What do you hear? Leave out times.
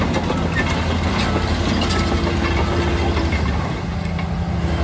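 Heavy diesel earthmoving machinery running steadily.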